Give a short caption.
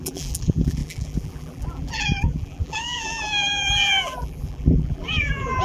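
Hungry kittens meowing.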